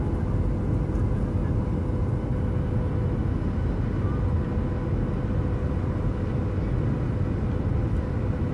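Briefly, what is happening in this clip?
Jet airliner cabin noise on the descent to land: a steady low rumble of engines and airflow with a faint constant whine, heard from inside the cabin.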